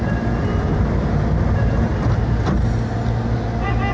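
A stationary Meitetsu electric train at the platform, its onboard equipment humming steadily, with one sharp click a little under three seconds in.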